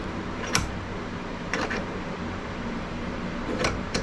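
Steel sliding handle of a Craftsman bench vise clicking a few times as the vise is cranked tight, over a steady background hum.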